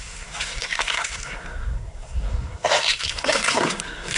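Hooked smallmouth bass splashing and thrashing at the surface beside a canoe as it is reeled in, in three bouts of splashing: about half a second in, around two and a half seconds in, and a short one near the end as it jumps clear of the water.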